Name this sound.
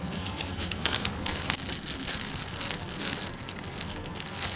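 plastic bag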